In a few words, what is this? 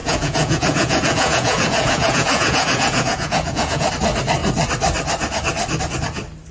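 hand saw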